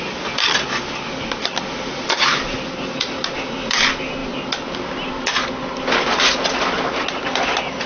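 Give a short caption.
Metal bench scrapers clacking and scraping against a marble slab as a batch of hot hard candy is folded and spread, with many sharp taps and clicks throughout.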